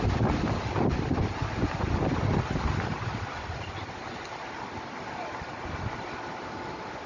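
Strong sandstorm wind rushing through tree branches and buffeting the microphone. Low gusty thumps come through the first few seconds, then it eases to a steadier rush.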